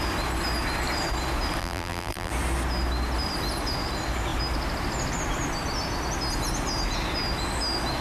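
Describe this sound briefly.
Small songbirds singing.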